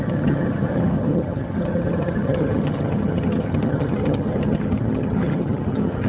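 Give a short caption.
Single-engine Cessna 182 Skylane's piston engine and propeller running at low power during the landing roll-out, heard from inside the cockpit. A steady engine drone.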